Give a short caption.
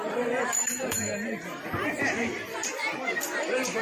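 Many people chattering over one another, children's voices among them.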